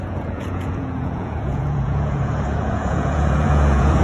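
A motor vehicle's low engine hum, growing steadily louder over a few seconds, over outdoor road noise.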